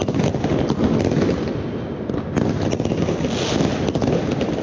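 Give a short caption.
Many fireworks going off at once in a continuous barrage: dense, overlapping bangs and crackles without a break.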